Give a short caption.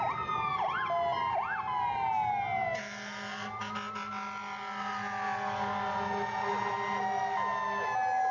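Several fire engine sirens sounding together as the trucks pass.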